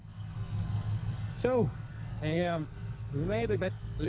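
A steady low rumble outdoors, with a man's voice starting to talk about one and a half seconds in.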